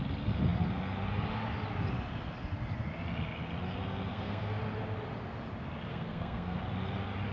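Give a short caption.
Motor engine droning steadily, its pitch slowly rising and falling.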